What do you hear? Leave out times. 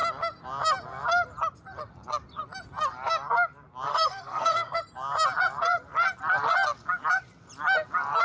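A flock of Canada geese honking, many short honks overlapping in rapid bursts.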